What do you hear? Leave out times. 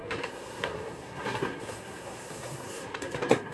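Soft rustling of a corded TYMO heated straightening brush being pulled through long hair, with a few light clicks and taps of the brush and cord.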